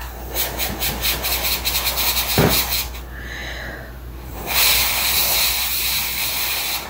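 Rapid ticking and rubbing of hands handling small objects, with a sharp knock about two and a half seconds in. From about four and a half seconds in comes a steady breathy hiss lasting a little over two seconds, as a person blows on a false eyelash held close to the lips.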